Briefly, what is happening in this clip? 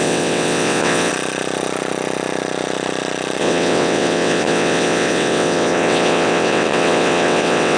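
Engine idling steadily, with a few short sharp pops scattered through it.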